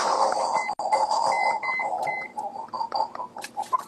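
A sudden burst of harsh, noisy, garbled sound over a livestream call's audio, with a few short high beeps, turning choppy near the end.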